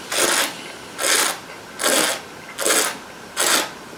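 A taster drawing air through a mouthful of red wine to aerate it: five short, airy slurps, evenly spaced a little under a second apart.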